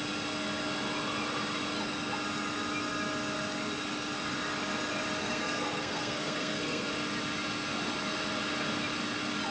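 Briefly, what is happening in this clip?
Small 5-axis CNC router running, its spindle giving a steady whine made of several held tones over a constant machine hum.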